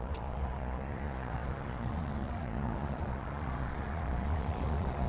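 Steady traffic noise from the New York State Thruway: a continuous, even road noise heaviest in the low range.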